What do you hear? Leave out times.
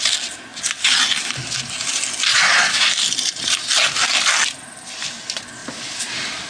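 Scraping and rubbing of materials being handled.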